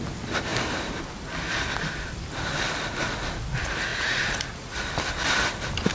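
Wind buffeting a camera's external microphone in the rain, a low rumble with rain hiss, and a swishing that swells and fades about once a second as the wearer runs.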